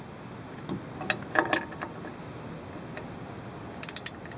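Ratchet and socket tightening a wheel cylinder mounting bolt on a drum brake: a few scattered metallic clicks, then a quick run of four ratchet clicks near the end.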